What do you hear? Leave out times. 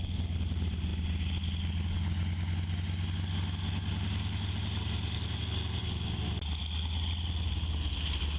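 A PZL M-18 Dromader's nine-cylinder radial engine running on the ground, with a heavy diesel fire-truck engine idling close by. The mix stays steady and loud.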